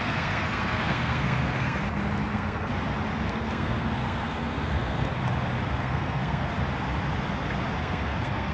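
Steady city road traffic: an even hiss of tyres on wet pavement with a low engine hum underneath.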